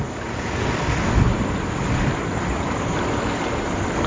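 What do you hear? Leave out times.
Steady rush of wind and water, with wind buffeting the microphone in a few low gusts.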